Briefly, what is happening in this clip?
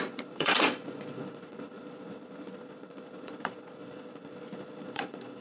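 Canon EOS 650D DSLR being handled and operated: scattered small clicks of its buttons and dial, and two louder short clatters.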